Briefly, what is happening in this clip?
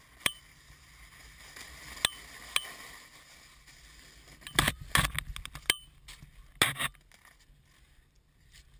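A board sliding over snow on a freeride descent: a steady hiss of snow and wind.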